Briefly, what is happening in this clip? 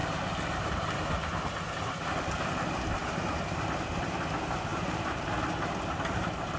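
Engine-driven concrete mixer running steadily while it mixes cement for a pour.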